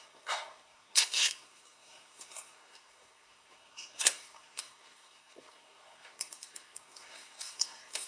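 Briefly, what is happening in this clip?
Small plastic cable tie being worked and pulled tight around insulated wires by hand: irregular small clicks and rustles of plastic and wire handling, coming in two clusters.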